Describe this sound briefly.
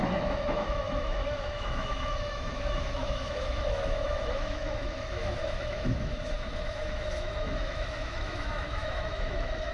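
Electric commuter train running at speed, heard from inside the carriage.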